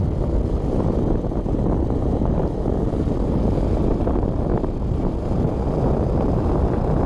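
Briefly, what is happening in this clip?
Bajaj Pulsar 220F motorcycle on the move: steady wind rumble buffeting the camera microphone, mixed with the bike's engine and road noise.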